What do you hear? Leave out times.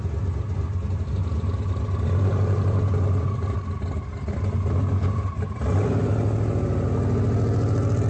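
Twin-turbocharged Hemi V8 of a 2004 Dodge Ram Rumble Bee running at idle through its side-exit exhaust, a steady low rumble.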